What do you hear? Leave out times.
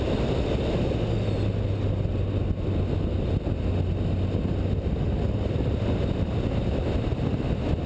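Car running at speed around a race track: a steady, loud rumble of engine, tyre and wind noise on a camera mounted outside the car.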